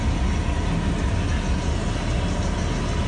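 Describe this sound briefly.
Steady low rumble and hiss inside the cab of a running 2017 Ford F-250 pickup.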